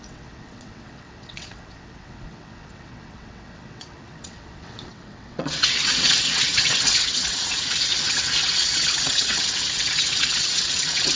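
Kitchen tap turned on about halfway in, water running hard into a stainless-steel sink and splashing over hands under the stream, then cut off just before the end. Before the water, only faint clicks of handling.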